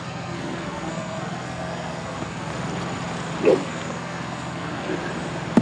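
Steady low hum and hiss of outdoor course ambience on an old golf telecast's sound track. A short, louder sound comes a little past halfway, and a single sharp click comes just before the end.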